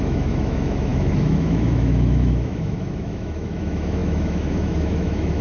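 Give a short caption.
Mercedes-Benz O305 city bus's OM707 diesel engine heard from inside the cabin, pulling the bus along with its note rising as it accelerates.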